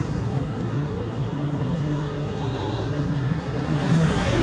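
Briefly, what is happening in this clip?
Road traffic: motor vehicles running and passing.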